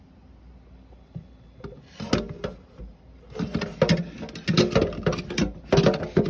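Water splashing over tomatoes in a colander, in several loud bursts of patter and clatter in the middle of the stretch.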